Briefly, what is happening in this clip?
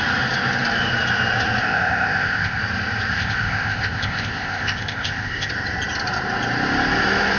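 Side-by-side UTV engine heard from the cab while driving on a snowy trail.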